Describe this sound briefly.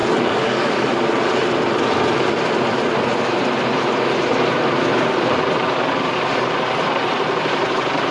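Rescue helicopter's rotor and turbine engines running steadily as it hovers close by: a constant rush of noise with a faint steady whine.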